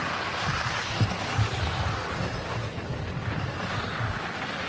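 Steady rushing outdoor noise with irregular low rumbles and thumps underneath.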